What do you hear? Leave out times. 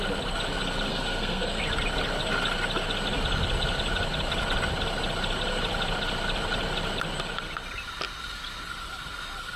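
A steady low engine rumble, like a vehicle idling, under a constant high insect drone with a fast pulsing chirp.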